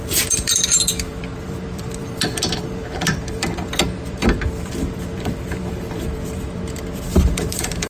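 Steel combination wrenches clinking against each other and against a rear brake caliper bolt as they are fitted and worked to loosen it: scattered sharp metallic clicks and taps, a cluster of them about half a second in and again near the end, over a faint steady hum.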